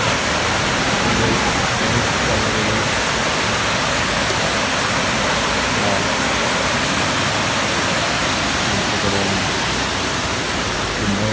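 Steady rushing of river water spilling over a small weir drop in a concrete-lined channel, a constant white-noise rush.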